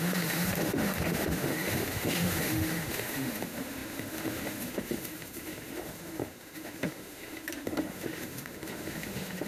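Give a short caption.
Electric drive motors of an Extreme X8 power wheelchair whining as it rolls along a rough forest path, the pitch wavering with speed and load.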